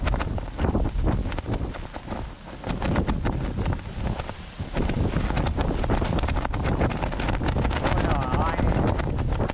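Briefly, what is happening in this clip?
Strong gusty storm wind buffeting the microphone, a loud low rumble that rises and falls with each gust.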